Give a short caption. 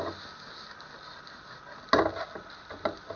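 Spatula scraping and tapping against a non-stick frying pan while rice is stir-fried and spread out over low heat, with light sizzling underneath.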